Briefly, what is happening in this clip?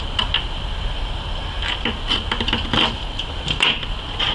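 Scattered light clicks and taps of small hand tools and a plastic bucket being handled on a tabletop.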